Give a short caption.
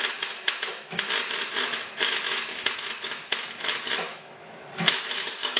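MIG welder crackling as a weld is laid inside a car's front wheel arch.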